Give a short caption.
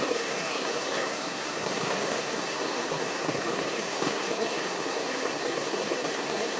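Hair dryer running steadily: a continuous blowing rush with a faint steady motor whine, as a poodle's coat is blow-dried.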